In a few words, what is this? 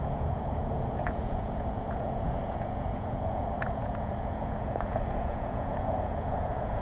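background noise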